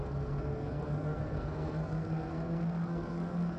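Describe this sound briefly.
INEX Legends race car's Yamaha four-cylinder motorcycle engine running hard under racing load, heard from inside the cockpit. It is loud and steady, its pitch dipping and rising gently.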